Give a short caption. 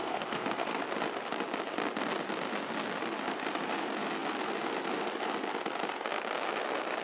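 Fireworks display finale barrage: many aerial shells and rising comets burst at once, their reports overlapping into one dense, continuous noise.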